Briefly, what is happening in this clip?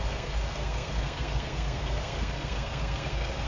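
Scania R520's V8 diesel idling steadily, a low, even running note with no change in engine speed.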